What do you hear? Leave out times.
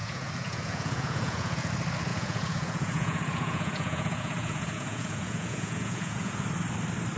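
Steady drone of road traffic: vehicle engines and tyres running on a nearby road.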